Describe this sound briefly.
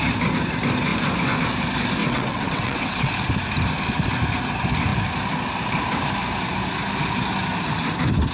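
Massey Ferguson 240 tractor's three-cylinder diesel engine running steadily as the loader tractor moves about.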